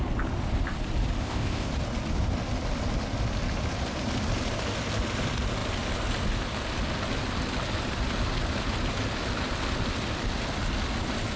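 Water rushing and churning out of a tide gate into a tidal creek: a steady hiss of foaming, turbulent water that eases off near the end.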